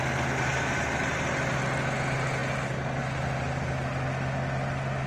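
A small ride-on road roller's engine running steadily close by, with a constant low hum.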